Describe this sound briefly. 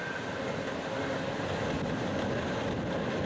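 Canadian Pacific train of EMD FP9A diesel locomotives and heavyweight passenger cars crossing a steel truss bridge, its wheels and engines running steadily on the bridge.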